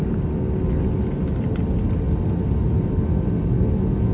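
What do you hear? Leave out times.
Airbus A320neo cabin noise heard from a window seat over the wing during taxi: a steady low rumble with a couple of steady mid-pitched engine hums.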